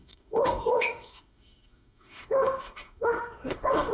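A dog barking several times in short bursts, with a pause of about a second in the middle.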